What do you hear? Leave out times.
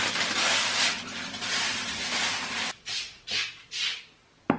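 Kitchen sounds.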